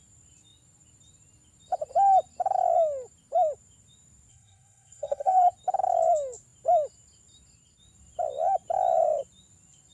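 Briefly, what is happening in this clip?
Spotted dove cooing.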